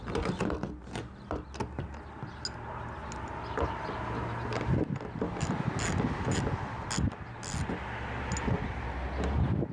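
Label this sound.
ratchet wrench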